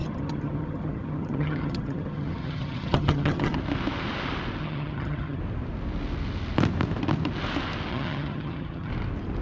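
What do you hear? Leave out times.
Aerial firework shells bursting one after another.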